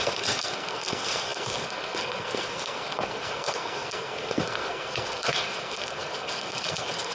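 Footsteps in dry leaf litter and the knocks and rattles of a dead wooden pole being set against a stick-and-log shelter wall, with scattered twig cracks. The sharpest knock comes about five and a half seconds in.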